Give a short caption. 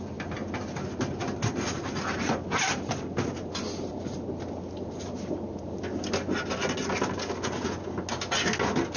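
Thin sheet-metal panels of a folding tent stove being handled and fitted together: scattered clinks, taps and scrapes of metal on metal, with a few louder knocks.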